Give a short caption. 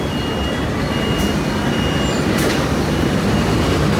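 Bus station traffic noise with large diesel engines running.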